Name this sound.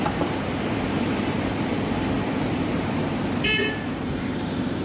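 fuel pump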